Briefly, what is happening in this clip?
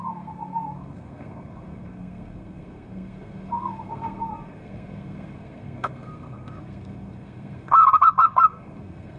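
Zebra dove (perkutut) singing: phrases of rapid staccato cooing notes.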